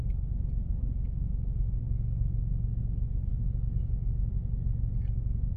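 Steady low hum of an idling Kia car, heard from inside its cabin, with a few faint sips and swallows from a plastic soda bottle.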